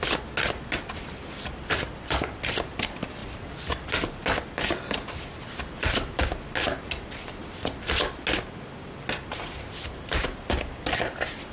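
A large tarot deck being shuffled by hand, packets of cards dropped from one hand onto the other: a run of sharp card snaps, a few a second, broken by short pauses.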